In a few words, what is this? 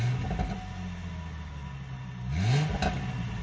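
car exhaust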